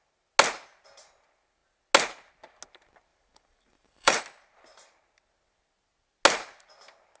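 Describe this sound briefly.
A handgun fired about sixteen single shots at a slow, steady pace.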